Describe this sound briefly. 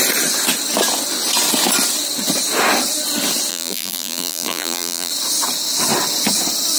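Scattered rustles and light clicks of footsteps on dry leaves and sawdust.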